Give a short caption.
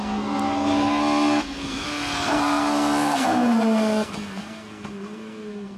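Hill-climb race cars accelerating hard up the course one after another, engines revving high and changing up through the gears, the pitch stepping down at each shift.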